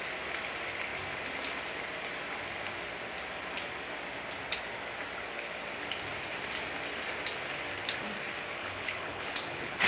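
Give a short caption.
Turon (saba banana rolled in lumpia wrappers) being laid into hot cooking oil and deep-frying.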